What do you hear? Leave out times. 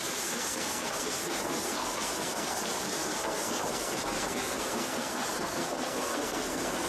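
Narrow-gauge steam locomotive: steam hissing.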